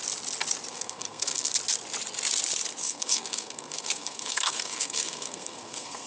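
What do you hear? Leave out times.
Outdoor ambience in a tree.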